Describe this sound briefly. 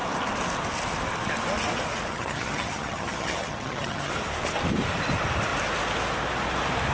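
Outdoor background.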